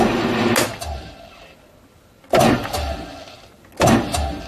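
Grizzly G1007 mill-drill spindle bumped on three times, turning the fly cutter, each short run starting sharply and winding down over about a second.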